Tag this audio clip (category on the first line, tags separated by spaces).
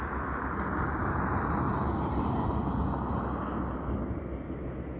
Sound effects > Vehicles
car engine vehicle